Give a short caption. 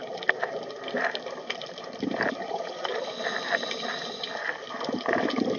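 Scuba diver breathing through a regulator underwater.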